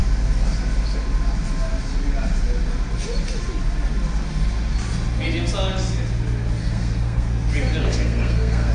Newton Abbot Pumpkin Cafe at railway station
Newton Abbot, Devon, UK